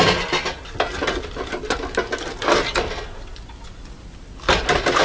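Steel circular saw blades being lifted off and hung back on pegs of a wall-mounted blade board, clinking and scraping against each other. A sharp clatter at the start, a few lighter knocks, and a louder rattle about five seconds in.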